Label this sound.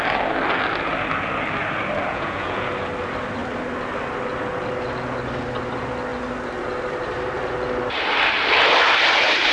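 jet aircraft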